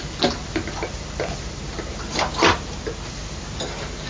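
A string of short clicks and light knocks at uneven intervals, the loudest about two and a half seconds in.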